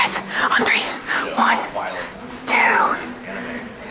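Soft whispered and murmured speech, in short fragments with brief breathy hisses between.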